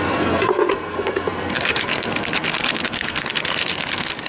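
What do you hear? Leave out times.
Chunks of frozen papaya dropped by hand into a plastic blender jar, several dull knocks and clicks.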